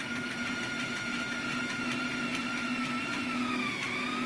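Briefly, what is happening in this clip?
Anycubic delta 3D printer printing: its stepper motors whine over a steady low hum as the print head moves.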